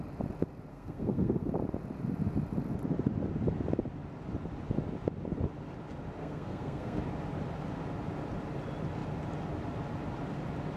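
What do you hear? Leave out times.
Wind buffeting the microphone in irregular gusts over a low, steady ship-engine hum.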